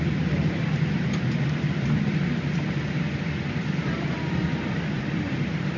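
Steady low rumble inside the cabin of a Boeing 787-8 airliner as it rolls along the ground after touchdown.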